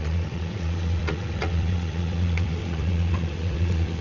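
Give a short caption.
Hyster forklift's engine idling steadily, with a few sharp clicks scattered over it.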